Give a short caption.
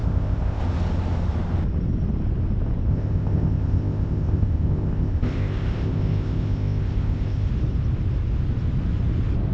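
Motorboat running at speed on the open sea: a steady low engine drone with the rush of its wake and wind buffeting the microphone.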